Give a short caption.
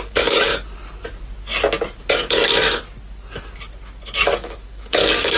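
Stainless steel bowl clattering and scraping on a wooden floor as a cat paws at it, in several short bursts.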